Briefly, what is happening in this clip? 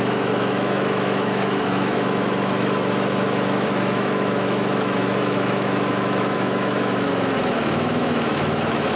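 Cub Cadet LTX1050 lawn tractor's V-twin engine running steadily while the hydrostatic tractor is driven on its test run after a new ground drive belt and transaxle fan.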